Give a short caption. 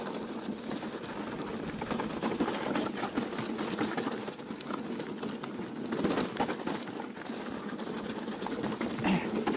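Steel hardtail mountain bike rolling down rocky singletrack: tyres crunching over loose stones and the bike rattling continuously with dense clicks and knocks over the rough ground.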